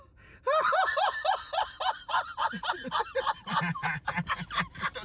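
A man laughing hard in rapid high-pitched bursts, about five a second. Near the end they give way to lower, deeper laughing pulses.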